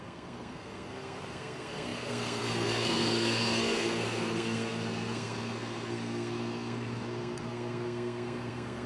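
A motor vehicle passing nearby: a steady engine hum with a rush of noise that swells to a peak about three and a half seconds in, then slowly fades.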